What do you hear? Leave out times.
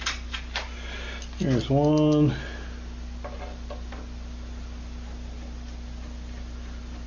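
Small screws and a screwdriver clicking against a radio's metal bottom cover as the screws are put in.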